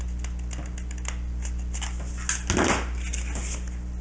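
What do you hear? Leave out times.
Tools being handled on a countertop.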